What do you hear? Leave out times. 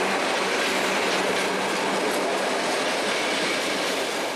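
PKP Intercity passenger coaches rolling past on the rails, wheels clicking over joints and switches.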